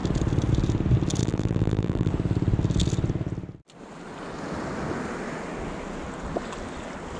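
Surf washing on the shore with wind buffeting the microphone, loud and rumbling at first. About three and a half seconds in it cuts out abruptly, then returns as a quieter steady wash of waves.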